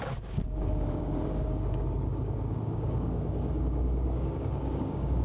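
Diesel engine of a MAN TGX 580 truck, a 15.2-litre straight-six, pulling steadily with a low, even hum. It gets louder about a second in.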